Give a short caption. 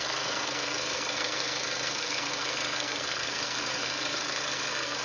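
2018 Hyundai i30's 2.0-litre GDi four-cylinder petrol engine idling steadily under the open bonnet.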